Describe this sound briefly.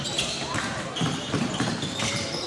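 Basketball game in a large sports hall: the ball bouncing on the court, with people's shouted calls echoing.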